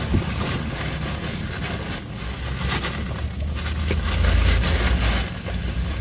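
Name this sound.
vehicle rumble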